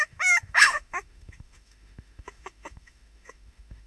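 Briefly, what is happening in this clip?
French bulldog puppy yapping indignantly in high, squeaky little barks. A string of short yips comes first.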